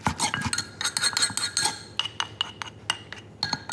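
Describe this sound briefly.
Wooden pestle knocking and a metal spoon scraping inside a terracotta mortar as green papaya salad is pounded and tossed.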